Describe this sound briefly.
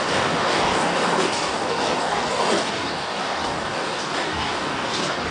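EMD GP30 diesel locomotive running loud while hauling passenger coaches.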